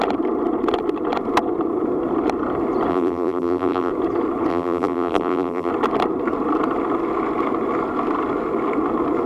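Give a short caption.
Steady wind and tyre noise from a bicycle ridden along a gravel path, with many small clicks and rattles scattered through it.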